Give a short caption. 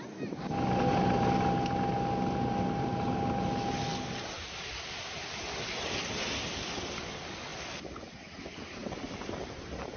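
Wind buffeting the microphone over choppy waves slapping on a flood-swollen reservoir.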